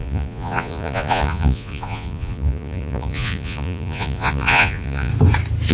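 Knife and hands working a whole tuna on a wet cutting board: scattered crunches of the blade in flesh and bone, with taps and knocks as the fish is handled, the loudest about five seconds in.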